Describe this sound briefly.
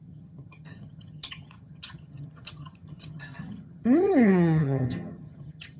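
Close-miked mouth sounds of a person chewing boiled shrimp, a scatter of small wet clicks.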